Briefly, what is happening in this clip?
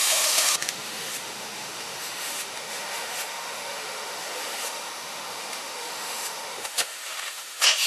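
Kitchen vegetable prep: a hand vegetable peeler scraping strips off a squash in many short strokes, amid clicks and knocks of produce and utensils being handled.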